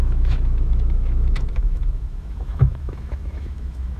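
Small plastic clicks and a thump from a car wiring connector being opened and handled by hand, over a low steady rumble. The thump about three seconds in is the loudest sound.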